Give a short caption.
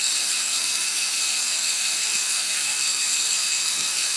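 Lego Power Functions electric motor running steadily with a whir through the Technic gearing, driving the service truck's red support leg down to the floor.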